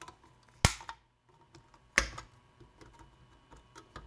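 Diagonal cutters snipping through the metal leads that join a battery pack's BMS board to its cells: two sharp snaps about a second and a half apart, with faint handling clicks between them.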